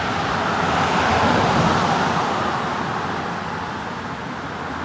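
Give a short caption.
A car passing by.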